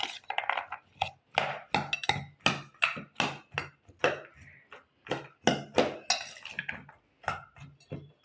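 A metal spoon stirring and tossing chopped salad in a stainless steel bowl: repeated clinks and scrapes of spoon on steel, about two or three a second.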